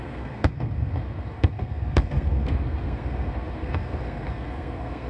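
Aerial firework shells bursting overhead: a quick string of sharp bangs in the first three seconds, loudest about a second and a half and two seconds in, then one more about four seconds in, over a steady low rumble.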